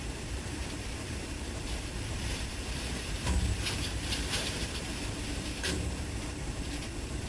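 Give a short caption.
Strong tornado wind and rain buffeting a train.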